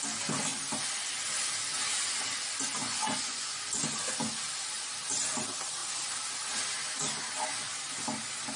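A spatula stirring and scraping shredded cabbage and fish-head curry around a stainless steel pan, with irregular short scrapes and knocks.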